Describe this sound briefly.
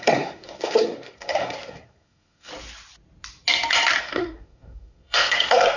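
Plastic cups being pulled off a stack and set down one by one on a stone countertop: a run of light clacks and taps. A short lull follows.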